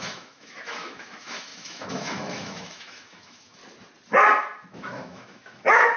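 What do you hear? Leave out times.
A dog barking in play.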